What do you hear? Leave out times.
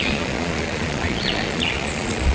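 Steady hiss of a shallow rocky river flowing.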